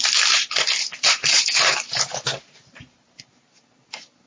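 The wrapper of a 2012-13 Panini Certified hockey card pack being torn open and crinkled for about two and a half seconds, then a few light rustles as the cards are handled.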